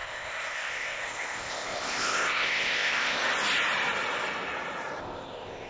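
Radio-controlled model airplane flying past: its engine swells to its loudest about two and a half to three and a half seconds in, drops in pitch as it goes by, then fades.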